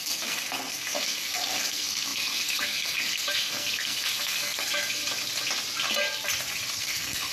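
Katla fish heads sizzling in hot oil in a kadai, fried through, with a metal spatula scraping and clicking against the pan as the heads are lifted out; one louder knock a little over five and a half seconds in.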